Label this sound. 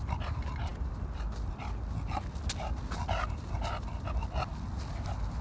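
dog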